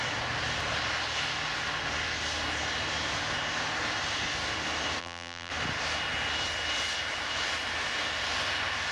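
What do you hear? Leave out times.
Airbus A330-300's Rolls-Royce Trent 700 turbofan engines running at low thrust as the airliner rolls slowly on the ground: a steady jet rumble with a faint high whine, growing louder as it comes closer.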